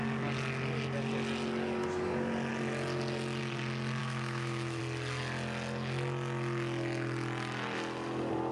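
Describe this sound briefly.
Sprint jet boat's racing engine at high revs during a timed run, its pitch rising and falling over and over with the throttle through the turns.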